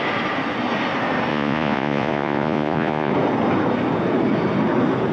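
Jet engines of the modified Boeing 747 Shuttle Carrier Aircraft running steadily as it rolls down the runway just after landing.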